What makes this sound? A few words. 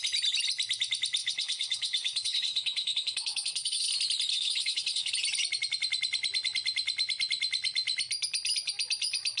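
lovebird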